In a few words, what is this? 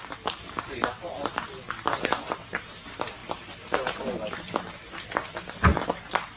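voice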